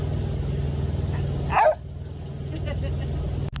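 A single loud dog bark a little under two seconds in, over the steady low hum of an idling semi-truck diesel engine; the engine hum cuts off right after the bark.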